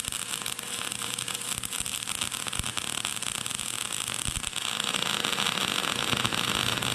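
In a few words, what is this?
welding arc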